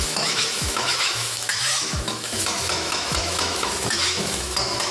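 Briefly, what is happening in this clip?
A metal spatula scraping and knocking against a nonstick wok as scrambled eggs are stir-fried in hot oil, with a steady sizzle.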